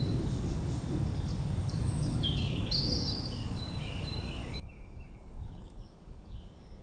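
Birds chirping and singing over a steady rushing background noise. About four and a half seconds in, the rushing noise cuts off abruptly and fainter birdsong carries on.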